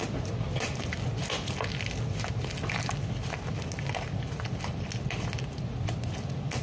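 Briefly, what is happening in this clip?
Shaving-cream slime being squeezed, folded and pulled apart by hand, making irregular sharp pops and crackles, with a few louder pops scattered through.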